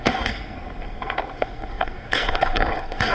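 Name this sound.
paintball gun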